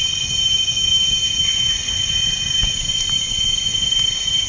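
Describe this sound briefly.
Chorus of tropical forest insects calling together: several steady, high-pitched shrill tones overlapping without a break, with a few soft crackles from a small wood fire.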